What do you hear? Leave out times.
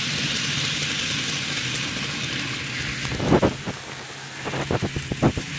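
Electric model train running past on its track: a steady motor hum with the rushing whirr of wheels on rail, swelling as it comes near and easing off after it passes.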